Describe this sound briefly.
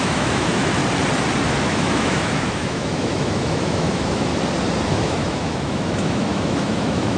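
Rain-swollen river pouring over a low weir.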